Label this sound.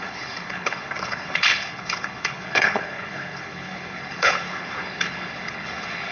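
cable connectors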